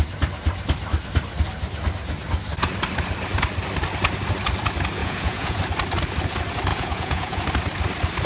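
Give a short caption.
Rumely OilPull tractor engine running slowly.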